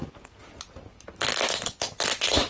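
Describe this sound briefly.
Cardboard mailing box being pulled open by hand.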